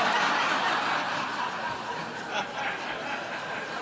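An audience laughing together, loudest at the start and slowly dying down.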